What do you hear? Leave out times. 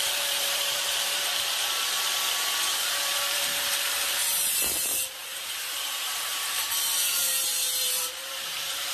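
A power grinder grinding into steel on the truck's frame, a loud harsh rasp over a steady motor whine that dips briefly a few times.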